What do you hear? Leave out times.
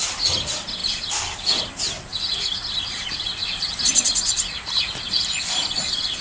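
Small birds chirping steadily in the background.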